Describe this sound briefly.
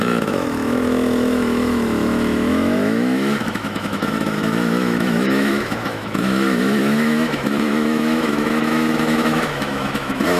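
Dirt bike engine running hard, its pitch rising and falling again and again with the throttle as the bike is ridden up a rocky wash.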